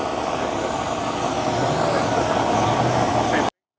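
A vehicle engine running steadily with a low hum, over a general outdoor background. The sound cuts off suddenly near the end.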